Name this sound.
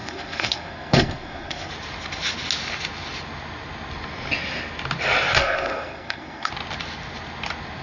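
Rubik's cube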